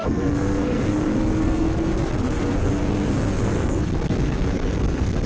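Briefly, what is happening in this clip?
2018 Yamaha R1's inline-four engine pulling hard under acceleration while being ridden.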